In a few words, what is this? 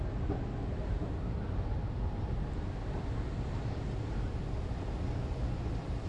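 wind noise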